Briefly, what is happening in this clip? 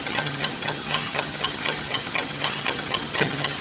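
A 1977 Bayard Mickey Mouse alarm clock's clockwork movement ticking: rapid, even ticks.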